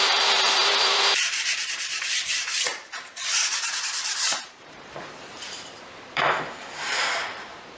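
A table saw motor runs steadily with a low hum and stops abruptly about one and a half seconds in. Then plywood edges are rubbed by hand with sandpaper in quick strokes, with a sharp wooden knock about six and a half seconds in and one more rubbing stroke after it.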